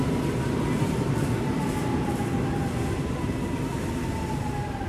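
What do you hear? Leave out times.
Subway train arriving at a station: a heavy rumble of wheels on the track with faint rail clicks, and thin whines that slide slowly down in pitch as the train slows.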